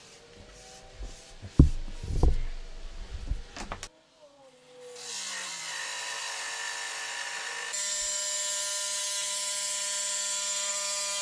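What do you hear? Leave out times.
A couple of loud knocks of the plywood being handled.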